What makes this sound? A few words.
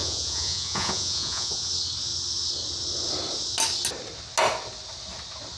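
wrench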